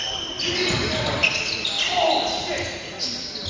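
Live basketball game in a gym: the ball bouncing, short high sneaker squeaks on the court floor, and players' voices calling out.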